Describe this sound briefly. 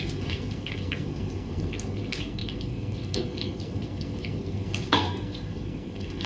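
Chicken pieces frying in hot oil in a wok, the oil crackling and popping steadily, with clinks and scrapes of a metal spoon and slotted spatula against the wok as the fried pieces are lifted out.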